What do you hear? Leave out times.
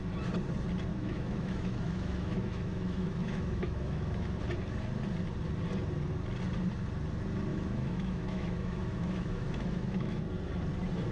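Side-by-side UTV engine running steadily at low speed while the vehicle crawls over rocks, with small knocks and rattles from the vehicle.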